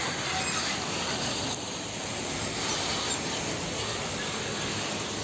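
Heavy UD Quester fuel tanker truck driving past close by: its diesel engine and tyre noise make a steady, loud rumble.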